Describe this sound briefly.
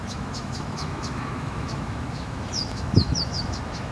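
Small birds chirping: many short, high chirps and a few quick downward-sweeping notes, over a steady low rumble.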